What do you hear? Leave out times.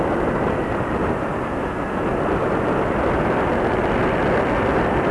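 A Slow Flyer 1400 RC plane's motor and propeller, heard loudly from its onboard camera over heavy wind rush. The motor's whine wanders slowly up and down in pitch.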